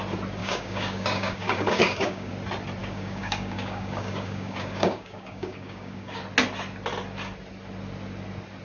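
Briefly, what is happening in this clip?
A steady low electrical hum, with a few scattered knocks and clatters of tools and parts being handled at a workbench.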